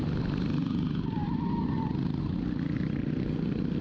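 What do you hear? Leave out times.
Racing kart's engine heard from on board at racing speed, its pitch shifting with the throttle through the corners.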